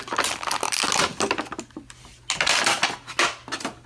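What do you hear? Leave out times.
Thin clear plastic bag crinkling as hands handle and pull at it.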